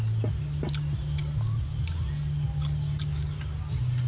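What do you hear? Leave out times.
Irregular sharp crunches and clicks of fried tarantulas being pulled apart and chewed, over a low steady hum and a high steady drone of insects.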